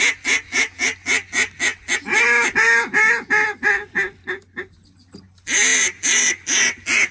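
Mallard duck call blown in runs of loud quacks at about four a second: a long series whose notes swell longer in the middle and then taper off, a pause of about a second, then a second loud series, in the manner of a hail call to ducks in the air.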